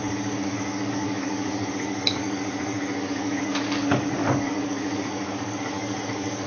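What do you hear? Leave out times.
KitchenAid Artisan stand mixer running steadily, its flat beater stirring coarsely ground walnuts into creamed lard and sugar in a steel bowl. A few light knocks and clinks come first.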